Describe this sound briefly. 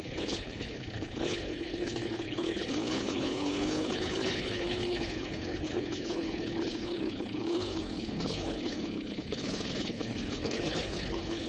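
Dirt bike engine running under load on a rough trail.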